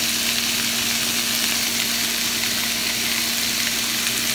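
Sliced squash, zucchini, peppers and onions sizzling steadily in oil in a hot frying pan.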